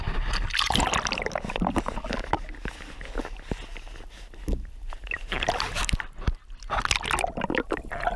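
Sea water sloshing and gurgling around a hand-held action camera dipped in and out at the surface, with many short irregular splashes against the camera.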